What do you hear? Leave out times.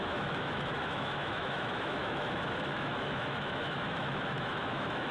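Jet engines running on an aircraft carrier's flight deck: a loud, steady roar that holds level throughout.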